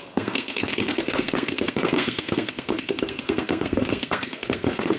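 Paintball markers firing fast strings of shots, a dense rattle of sharp pops that starts about a third of a second in and runs until just before the end.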